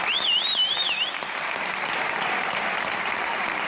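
Audience applauding steadily in a concert hall at the end of a band piece. About a third of a second in, a high wavering whistle from someone in the crowd rises and falls a few times for about a second.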